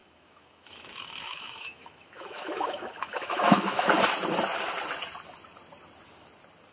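Hooked golden dorado thrashing and leaping at the river surface, splashing water: a shorter splash about a second in, then heavier splashing that peaks near the middle and dies away after a few seconds.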